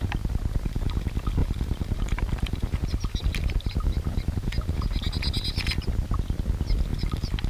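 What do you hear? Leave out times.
Water running and splashing in a small rock fountain as lesser goldfinches bathe in it right beside the camera, a steady low wash throughout. Short high bird chirps come now and then.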